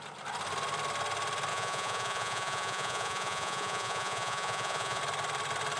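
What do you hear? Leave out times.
Singer serger, threaded with one needle and three spools, running steadily as it overlocks a pant-leg seam and its knife trims off the excess fabric.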